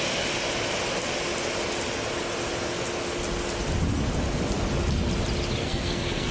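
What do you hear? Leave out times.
Steady heavy rain with low rumbles of thunder, slowly fading.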